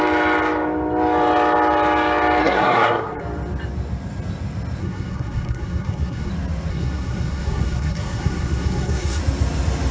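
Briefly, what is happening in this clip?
Amtrak GE Genesis diesel locomotive sounding its horn as it approaches: a chord of several tones in three long blasts with a short toot between each.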